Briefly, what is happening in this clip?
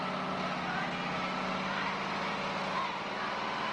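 Engine of a large parade truck running steadily as it rolls slowly past.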